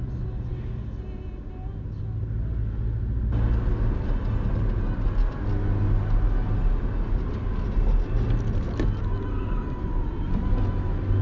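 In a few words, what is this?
car engine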